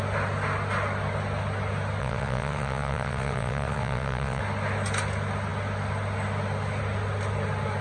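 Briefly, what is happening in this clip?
A steady low mechanical hum from a motor or fan runs throughout. A few faint light clicks come from foil food trays being handled.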